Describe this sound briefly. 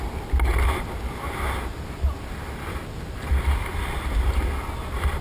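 Wind buffeting the microphone in uneven gusts.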